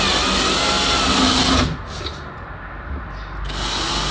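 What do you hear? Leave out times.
Handheld cordless drill boring two holes into plasterboard, one after the other.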